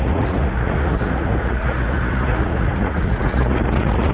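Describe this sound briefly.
Wind buffeting the microphone of a camera on a moving racing bicycle: a steady rushing noise heaviest in the low end, with no letup.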